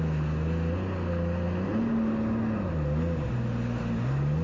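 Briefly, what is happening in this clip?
Yamaha WaveRunner jet ski engine running under way.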